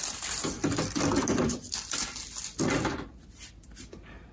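Freeze-dried white bread being broken and crumbled by hand, a dry crunching crackle, with crumbs falling onto a metal sheet pan. The crunching comes in bursts for about three seconds, then dies down to a few small ticks.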